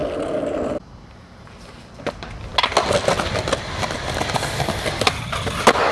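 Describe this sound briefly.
Skateboard wheels rolling over concrete and asphalt, with frequent sharp clacks of the board from pops, landings and bumps in the pavement.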